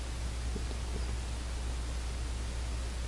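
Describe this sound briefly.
Microphone noise floor.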